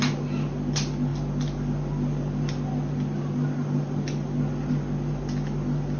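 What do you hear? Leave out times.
Steady room hum, with faint scattered clicks of a screwdriver working the small screws of a metal alarm padlock.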